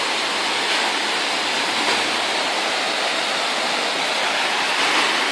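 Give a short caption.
Steady rush of water pouring over a small cascade on a canal.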